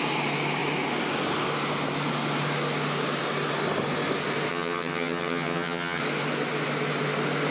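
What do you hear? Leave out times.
Aérospatiale SA341G Gazelle helicopter's Turbomeca Astazou turboshaft running on the ground with rotors turning, a steady turbine whine over an even rush, held at a constant pitch while it waits to take off.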